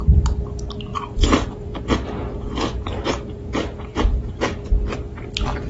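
A person chewing a mouthful of crunchy chip with mashed avocado: a run of faint, irregular crunches.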